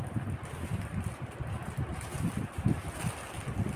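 A plastic courier bag rustling as it is handled and torn open by hand, over an irregular low rumble like wind buffeting the microphone.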